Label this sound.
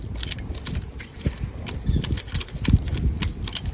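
ladder stand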